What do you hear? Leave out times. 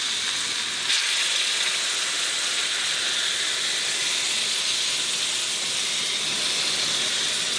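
Sliced mushrooms and onions sizzling in a small stainless-steel saucepan on a gas burner as a spatula stirs them.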